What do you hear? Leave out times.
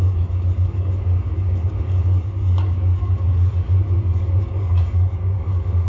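Steady low road rumble.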